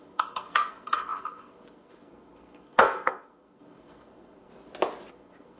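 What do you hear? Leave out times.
A spoon scraping thick pudding mixture out of a measuring cup into a foil pie pan, with clinks and taps of utensil on cup.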